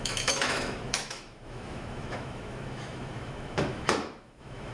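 Steel snap ring being pried out of an automatic transmission clutch drum with a pick: metal scraping and clicking in the first second, then two sharp metallic clicks near the end.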